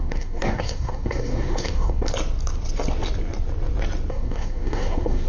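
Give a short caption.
A person eating close to the microphone: chewing and biting food.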